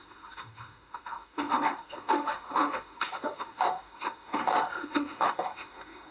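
A sleeping dog's legs paddling against carpet as it runs in its sleep: rhythmic scuffing and brushing strokes, faint at first, then louder from about one and a half seconds in at about two to three strokes a second.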